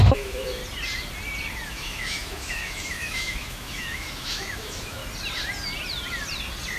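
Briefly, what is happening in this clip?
Birds chirping and twittering.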